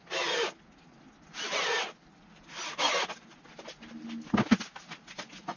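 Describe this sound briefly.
Timber frame of 2x6 and 2x4 lumber being worked by hand on sawhorses.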